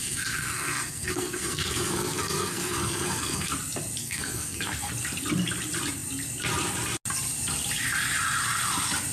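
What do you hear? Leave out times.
Water running steadily from a tap into a sink while hands scoop and splash it onto the face, rinsing off a face mask.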